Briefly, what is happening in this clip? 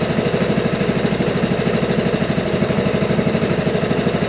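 Wood-Mizer LT15 portable sawmill's gas engine running steadily at an even speed.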